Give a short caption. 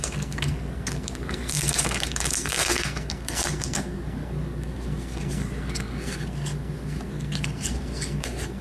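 Foil Magic: The Gathering booster pack wrapper being torn open and crinkled by hand.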